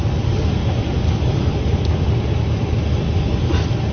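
Steady low mechanical hum, like a motor or engine running, with a faint tick near the end.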